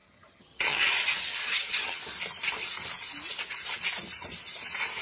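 Garden hose nozzle spraying water, a steady hiss that starts abruptly about a second in.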